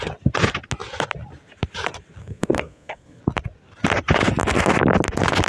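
Scattered sharp clicks and taps, then about four seconds in a dense stretch of scratchy rustling noise full of rapid clicks, louder than the rest.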